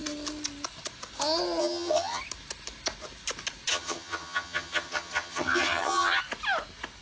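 Baby laughing and squealing in a few drawn-out bursts, the loudest and highest near the end, over a steady run of quick little clicking smacks.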